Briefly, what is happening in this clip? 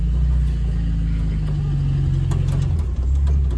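Small 4x4's engine running, heard from inside the cab as a steady low hum.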